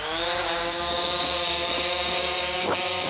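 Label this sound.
drone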